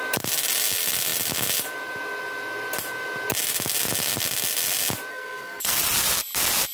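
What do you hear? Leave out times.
Wire-feed welder laying plug welds: a crackling hiss that starts and stops in a run of short bursts, as the wrap of 18-gauge sheet steel is welded through drilled holes onto a steel shaft.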